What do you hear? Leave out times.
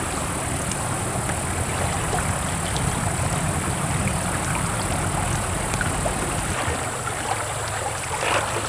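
River water rushing and gurgling over rocks in a steady, continuous wash.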